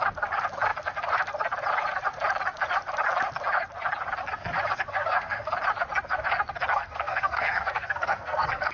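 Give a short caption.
Chorus of male wood frogs calling to attract mates: many short, duck-like clucking calls overlapping into a dense, continuous din.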